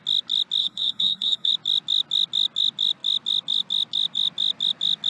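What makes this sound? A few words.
cricket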